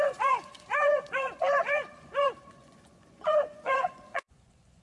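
Beagles baying on a rabbit's trail: short, high yelping bays with a rise-and-fall in pitch, two or three a second with a short break, the sign of the pack running a rabbit by scent. The sound cuts off abruptly near the end.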